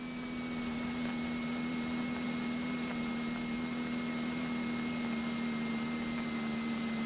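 Cessna 172N stall warning horn sounding one continuous steady tone over cabin wind and engine noise: the wing is at the edge of the stall, near the critical angle of attack.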